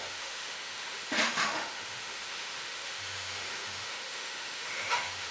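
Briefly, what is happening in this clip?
Metal spatula scraping and clinking against an aluminium wok as a thick chili spice paste with sweet soy sauce is stirred.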